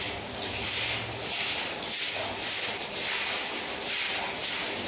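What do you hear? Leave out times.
Stiff stick broom sweeping water across a wet stone floor.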